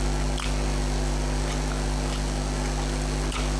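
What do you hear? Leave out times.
Steady low hum throughout, with scattered small clicks and smacks of eating by hand close to the microphone: fingers on a paper plate, chewing and sipping.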